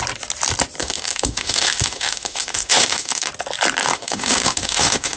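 Wrapper of a 2019-20 Upper Deck Series 1 hockey card pack being torn open and crinkled, an irregular run of crackles and rustles.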